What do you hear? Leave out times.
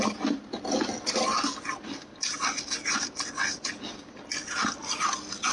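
A person biting and chewing frost-coated hard ice, with crisp crunches and crackles coming in quick, irregular flurries.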